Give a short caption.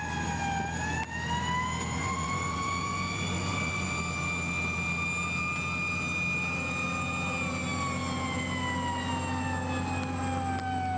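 Fire truck siren wailing, heard from inside the cab.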